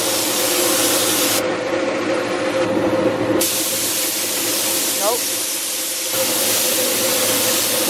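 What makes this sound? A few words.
spray gun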